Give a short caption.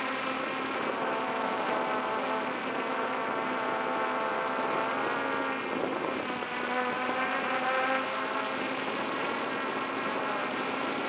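Drone's electric motors and propellers buzzing as heard from its onboard camera, the pitch rising and falling as the throttle changes.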